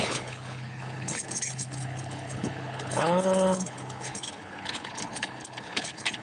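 A ring of keys jangling and clinking as they are handled, with a short pitched tone about three seconds in.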